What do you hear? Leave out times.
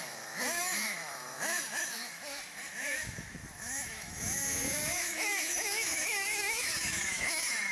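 Nitro RC monster truck's small glow-fuel two-stroke engine, revving up and down again and again as the truck is driven, settling to a steady idle between bursts.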